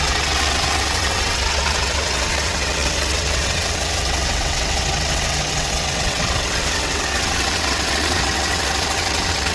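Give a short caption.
Kia Bongo III truck's four-cylinder diesel engine idling steadily.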